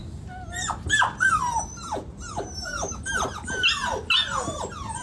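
Retriever puppies whimpering and yipping in a quick run of short, high, falling cries as they crowd into a small tub, loudest a little past the middle, with a few lower, shorter cries near the end.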